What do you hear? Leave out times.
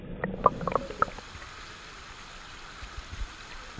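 Muffled underwater sound of wading in a shallow rocky river: low sloshing with irregular knocks and thuds from feet and walking sticks on the stones.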